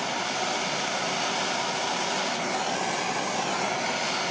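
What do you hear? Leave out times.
Gas blowtorch burning with a steady hiss, heating the vice jaw around a seized broken stud to loosen it.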